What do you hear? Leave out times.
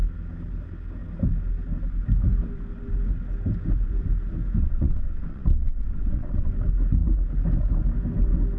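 Wind buffeting the microphone and water rushing along a kite-pulled kayak under way: a continuous low rumble that keeps wavering in level.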